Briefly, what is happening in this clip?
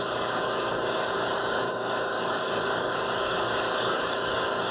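Airbrush spraying thinned acrylic paint: a steady hiss of air, over the faint even hum of its air compressor.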